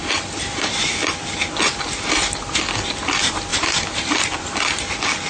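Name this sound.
eating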